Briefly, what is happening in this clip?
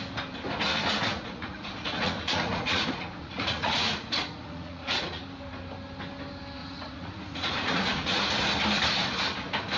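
Tracked excavator engine running steadily while the bucket digs into a stump's root ball, with repeated knocks, scrapes and clatters of roots and soil.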